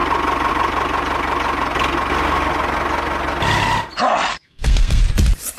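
Steady engine running of a miniature walking tractor, with a thin whine above the low rumble. About four seconds in it cuts off and is followed by a few short, loud, voice-like bursts that slide in pitch.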